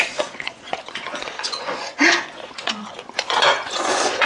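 Eating utensils clinking and tapping against bowls and dishes during a meal: a few sharp clicks, the loudest about three and a half seconds in, with short bursts of eating noise in between.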